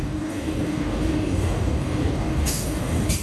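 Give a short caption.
Freight train of autorack cars rolling past.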